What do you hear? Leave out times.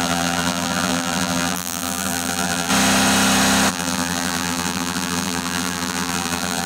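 Detroit Diesel 6V92TA two-stroke V6 diesel of a 1988 MCI Classic coach held at raised revs.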